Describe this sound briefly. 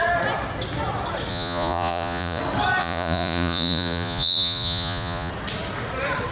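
Gym sounds of a basketball game in play: crowd voices in the bleachers with a basketball bouncing on the hardwood floor.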